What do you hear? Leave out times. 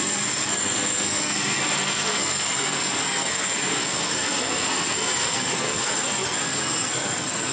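Insects in the forest keep up a steady high-pitched whine.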